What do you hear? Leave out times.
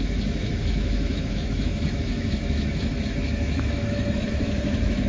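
Baxi Roca gas boiler running with its burner lit, a steady low rumble with a faint whine over it, as it heats its hot-water store toward its 60 °C cut-off.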